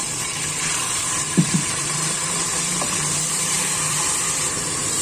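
Chopped garlic and onion sizzling in hot oil in an aluminium pot, with a steady hiss of steam from a few spoons of water just added to soften them. A wooden spoon stirs against the pot.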